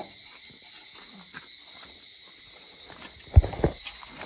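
Crickets chirping steadily, with two dull thumps in quick succession about three and a half seconds in.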